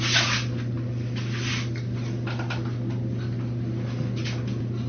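Handling noise from an acoustic guitar being swung into place on its strap: a few short rustles and brushes of clothing, strap and guitar body, over a steady low hum.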